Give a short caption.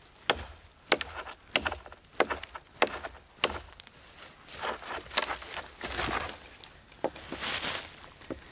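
Reapr Tac Bowie, a 7-inch stainless bowie knife, chopping into a dead pine log.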